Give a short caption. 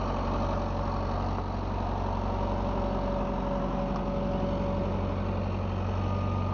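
Tractor running as it pulls a round baler through the hay, a steady mechanical noise.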